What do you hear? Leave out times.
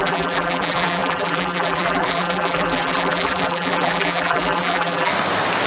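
Light rain falling steadily, an even patter of many small drops, from an added rain-sound recording.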